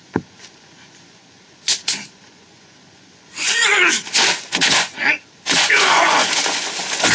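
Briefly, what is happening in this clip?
Film fight sound: a few sharp taps and clicks.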